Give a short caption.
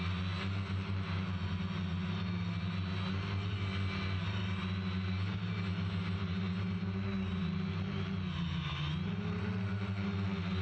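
Quadcopter drone's electric motors and propellers running steadily in flight, a loud buzzing drone whose pitch dips and rises a few times as the motors change speed, heard from the camera carried on the aircraft.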